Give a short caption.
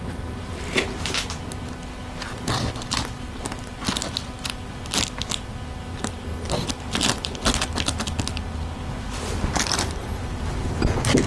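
Gloved hands working compost soil blocks and small plastic plant pots: scattered short crunches and rustles of compost with light clicks of plastic.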